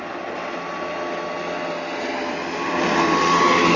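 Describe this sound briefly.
Aluminum Bentz boat's engine running at speed through shallow water with a steady whine.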